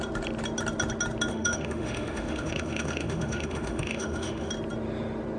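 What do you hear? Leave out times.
Wire whisk stirring liquid in a small glass bowl, its wires clinking quickly against the glass in runs of light ringing taps.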